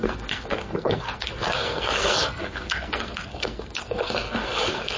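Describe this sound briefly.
Chewing and eating sounds of people eating mutton curry and rice with their hands, a dense run of short clicks and mouth noises.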